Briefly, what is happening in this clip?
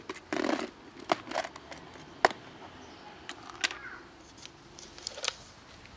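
Clip-lock plastic food container being opened: its latch flaps snap in a series of sharp clicks.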